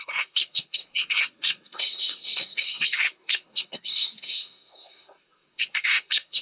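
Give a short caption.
Male kolibri manggar sunbird singing excitedly in breeding condition: fast runs of sharp, high chirps and trills in bursts.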